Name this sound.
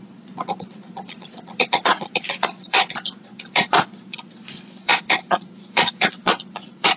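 ceiling fan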